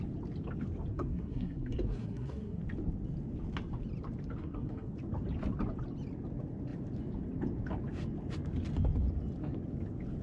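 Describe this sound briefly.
Wind and water lapping around a small open fishing boat, with scattered clicks and knocks as rope and a small grappling anchor are handled at the gunwale.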